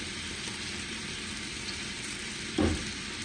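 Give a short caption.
Pork rib pieces sizzling steadily in a frying pan in a little soy-seasoned liquid.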